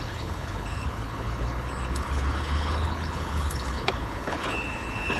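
Multimeter continuity beeper testing an ignition coil pack: a short high beep near the start, then a steady beep of just under a second near the end, showing the coil has continuity. A few clicks from the probes and a steady low rumble run underneath.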